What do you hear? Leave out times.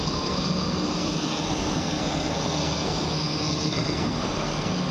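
Wheeled excavator's diesel engine running steadily under load.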